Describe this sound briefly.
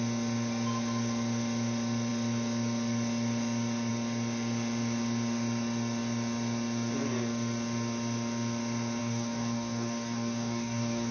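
Vacuum motor of a vacuum-forming machine running steadily, drawing the heated plastic sheet down over the mold.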